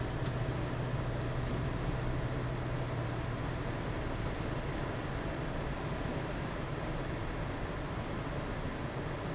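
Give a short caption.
Steady engine and road noise heard from inside a moving car's cabin.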